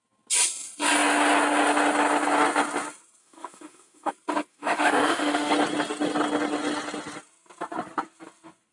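Hollowing tool cutting inside a spinning holm oak hollow form on a wood lathe: a few short touches near the start, then two long cuts of about two seconds each, with a steady hum beneath them.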